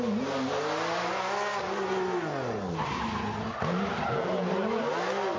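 Porsche 911 rally car's flat-six engine at full race effort, its note climbing under acceleration and falling away several times as the car slows and speeds up again, with a few sharp pops right at the end.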